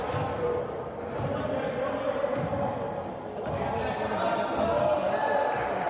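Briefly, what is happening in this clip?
A basketball bouncing on a gym floor as it is dribbled, over players' and spectators' voices calling out, echoing in the large gym.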